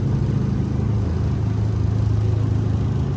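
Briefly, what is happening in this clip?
A car's engine running steadily with a low drone.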